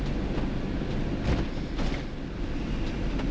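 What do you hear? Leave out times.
Motorhome driving along, a steady engine and road rumble heard inside the cab.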